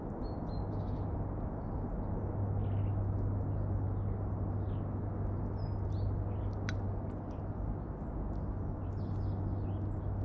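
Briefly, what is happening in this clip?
Garden ambience.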